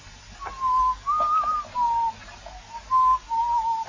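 A man whistling a short, unhurried tune through pursed lips, about six clear notes wavering slightly in pitch, one of them noticeably higher than the rest.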